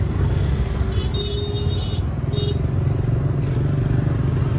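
Small motorbike and scooter engines running at low speed in slow, crowded street traffic. A horn beeps twice, a longer beep about one and a half seconds in and a short one just after.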